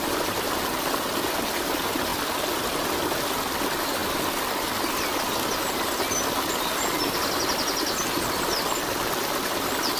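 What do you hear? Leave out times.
Steady rushing water like a flowing stream, with a few faint high chirps now and then.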